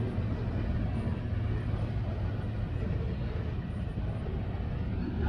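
Covered hopper cars of a freight train rolling past on the rails, a steady low rumble of wheels on track.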